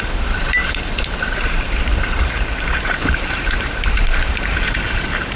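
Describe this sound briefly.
Hooked fish thrashing and splashing at the surface beside a small boat, with scattered sharp clicks, a faint steady high whine and wind rumbling on the microphone.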